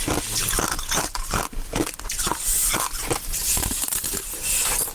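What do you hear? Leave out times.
Thin sheet of ice being bitten and crunched between the teeth: a continuous, irregular run of sharp cracks and crackles.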